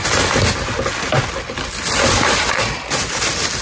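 Trading cards being handled and sorted by hand: soft, irregular rustles and light clicks of card stock sliding against card stock.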